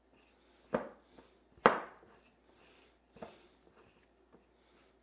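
Fingers stirring a dry cure of salt, brown sugar and pink curing salt in a small ceramic bowl: a faint gritty rustle with three sharp clinks of the bowl, about one, two and three and a half seconds in, the second the loudest.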